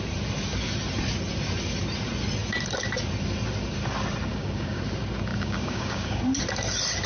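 Metal screw bands being set onto wide-mouth glass mason jars and twisted down over their lids: a few light clinks and scrapes about three seconds in and again near the end, over a steady low hum.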